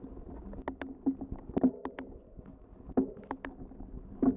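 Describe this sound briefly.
Mountain bike with the camera mounted on it: sharp clicks and knocks from the bike and mount as it is set moving.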